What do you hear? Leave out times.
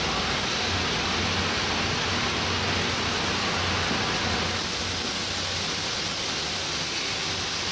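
Steady industrial shop background noise: a dense hiss with a low hum underneath.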